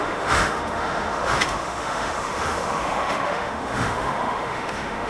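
Road traffic noise: a steady hiss of cars passing on the road, with a few faint clicks.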